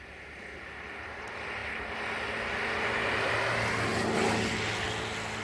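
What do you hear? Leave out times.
A vehicle passing by.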